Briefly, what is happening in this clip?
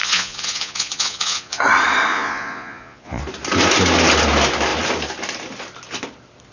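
Close-miked cereal being crushed in gloved hands and eaten: bursts of crisp crackling and crunching, alternating with wetter squishing of cereal soaked in milk, with short pauses between bursts.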